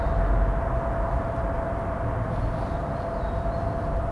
Thákurova, Praha, Czechia - (92 BI) Atmopshere
Binaural atmosphere recording taken on Tharukova street.
Recorded with Soundman OKM + Zoom H2n
Praha, Česko, 28 January 2017, 10:45